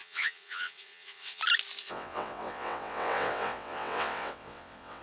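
Cardboard box being opened: a few sharp scrapes and clicks from the end flap, the loudest about one and a half seconds in. Then a longer rustle as the bubble-wrapped aluminium grill pan slides out of the box.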